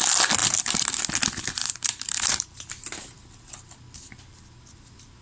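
Crinkling and rustling of a trading-card pack wrapper and cards being handled, dense for about the first two and a half seconds, then dying down to a few faint ticks.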